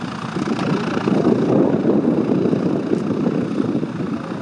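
Pipistrel Alpha Electro electric aircraft taxiing on grass: its electric motor and propeller give a low, even rushing noise with no engine note, growing louder in the middle as the plane comes closer.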